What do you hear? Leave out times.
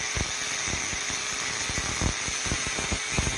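Angle grinder with a thin 107 × 1.2 mm abrasive cutting wheel cutting through a 16 mm solid stainless steel rod: a loud, continuous grinding of disc on steel.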